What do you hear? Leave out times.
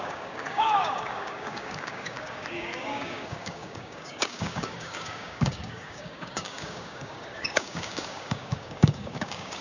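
Badminton rally in an arena.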